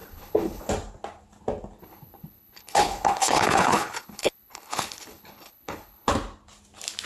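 Plastic wrapper of an individually wrapped chocolate-chip cookie packet crinkling as it is handled and opened. It comes in short irregular rustles, with the loudest, longest crackling about two and a half seconds in.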